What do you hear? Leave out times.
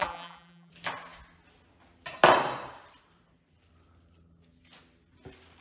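Kitchen knife chopping escarole on a plastic cutting board.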